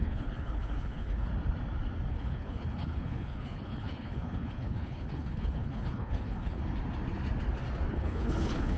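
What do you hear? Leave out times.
Outdoor city ambience.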